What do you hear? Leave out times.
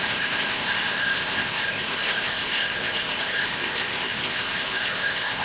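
Automatic metal band saw cutting a round steel bar with coolant flowing.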